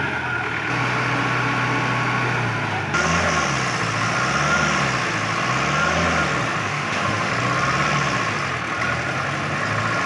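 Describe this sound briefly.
Mahindra Arjun 555 DI tractor's diesel engine labouring under load as it hauls a soil-laden trailer through soft mud. The revs rise and fall repeatedly, about five surges.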